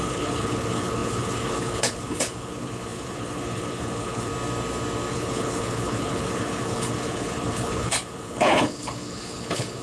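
Steady electrical hum with several constant whining tones inside an ICE high-speed train's driver's cab, with a high hiss that dies away in the first moment. Two sharp clicks come about two seconds in, and a short louder burst of noise comes near the end.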